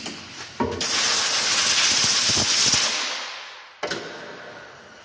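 A blast of compressed air, a loud hiss lasting about two seconds that then trails off, most likely blowing chips and coolant off the freshly thread-milled part. A few clicks of handling come before it and a sharp knock just after.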